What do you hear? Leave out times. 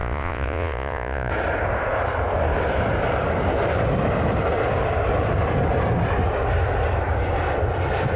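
Jet engines of a Ryanair Boeing 737-800 at high power as it rolls along the runway.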